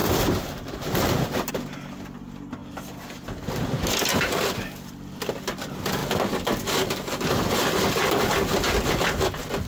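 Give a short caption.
Snow being brushed and pushed off the hood of a 1978 farm truck by hand, with footsteps in snow and scattered knocks and scrapes against the sheet metal.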